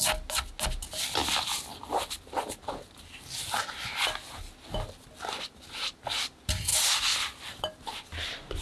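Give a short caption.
Mashed potato being mixed in a glass bowl, a run of repeated scraping, squishing strokes.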